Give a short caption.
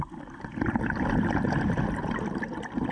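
Scuba diver breathing through a regulator underwater.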